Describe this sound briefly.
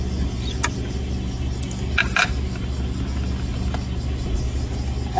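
Chopsticks clicking and tapping against a glass bowl and a plastic food container as cooked udon is scraped in.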